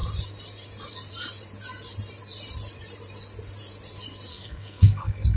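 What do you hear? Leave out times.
Handwriting: a pen scratching across the page in a run of short, irregular strokes, with a few soft low knocks.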